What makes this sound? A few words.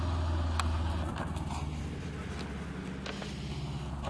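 motor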